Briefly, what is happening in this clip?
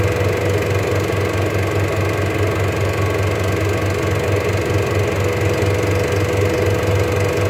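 Cine film projector running.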